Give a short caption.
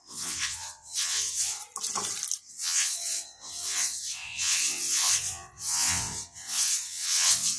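Raw chicken pieces being mixed by hand with spices in a glass bowl.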